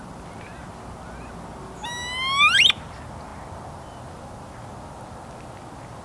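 A single rising, squealing wood duck whistle about one and a half seconds in. It sweeps upward in pitch, grows louder for under a second and cuts off sharply.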